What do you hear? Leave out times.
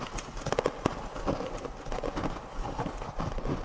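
Chewing and crunching on chunks of ice coated in green powder, close to a clip-on microphone: a dense, irregular run of crisp cracks and crunches that goes on without a break.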